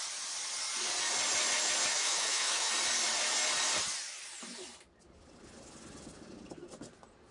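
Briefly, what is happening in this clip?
Oak being sanded by hand with a sanding block.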